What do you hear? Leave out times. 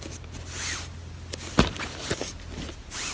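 Plastic shrink-wrap on a DVD case being picked at, torn and peeled off by hand.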